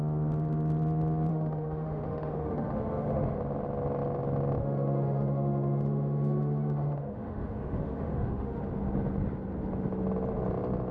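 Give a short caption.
Lambretta scooter's single-cylinder two-stroke engine running under way on the road.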